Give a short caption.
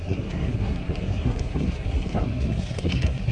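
Wind buffeting the microphone over the tyres of a Trek 1400 aluminium road bike rolling fast on a gravel track, with many small clicks and rattles from the stones and the bike.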